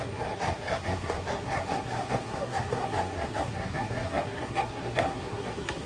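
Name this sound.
dog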